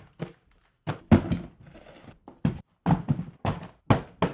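Cardboard boxes being handled on a wooden table: a quick series of thuds as boxes are set down and stacked, mixed with cardboard tearing as flaps are ripped open.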